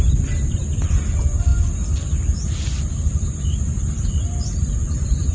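Outdoor ambience: a steady low rumble of wind on the microphone under a continuous high-pitched insect drone, with a few faint short chirps.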